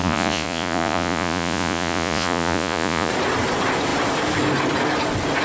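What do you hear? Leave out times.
Floodwater rushing over boulders, mixed with the steady hum of hydraulic excavators' diesel engines and scattered knocks.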